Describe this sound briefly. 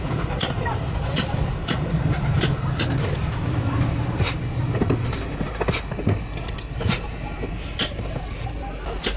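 Battery spot welder firing again and again as its handheld probes weld metal strip onto 18650 lithium-ion cells.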